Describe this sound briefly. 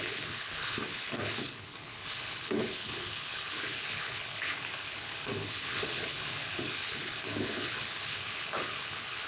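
Pork pieces sizzling in a nonstick wok as a spatula stirs and turns them.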